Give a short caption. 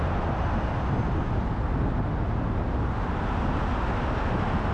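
A car driving at a steady speed: a continuous, even hum of tyre and engine noise.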